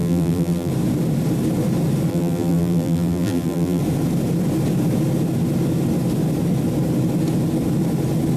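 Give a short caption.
Steady cabin drone of a Boeing 777-300ER in flight: its GE90 jet engines and the rushing air over the fuselage, heard from a seat over the wing as a loud, even, low noise.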